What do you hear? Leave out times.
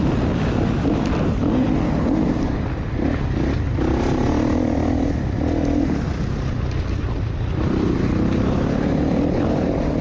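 Motocross dirt bike engine running hard at race pace, its note swelling and easing as the rider opens and closes the throttle through the corners and straights.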